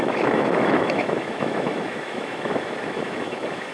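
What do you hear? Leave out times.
Wind rushing over the microphone outdoors.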